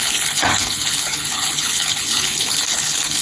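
Chopped onions, green chillies and curry leaves sizzling and crackling in hot oil in a frying pan, stirred with a silicone spatula. There is one sharper tap about half a second in.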